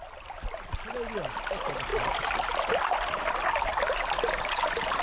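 Small river running and gurgling, a steady rush of water dotted with quick bubbling sounds, swelling over the first two seconds and then holding steady.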